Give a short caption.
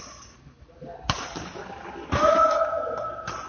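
Badminton rally: sharp clicks of rackets striking the shuttlecock, with players' shoes scuffing on the court.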